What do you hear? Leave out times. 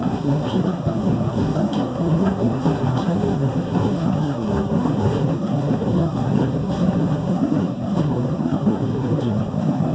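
Loud, steady din of a large festival crowd shouting and cheering together, a dense roar with no single voice standing out.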